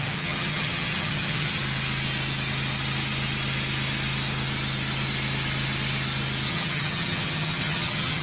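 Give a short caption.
Pressure washer's gasoline engine running steadily under the hiss of the high-pressure spray.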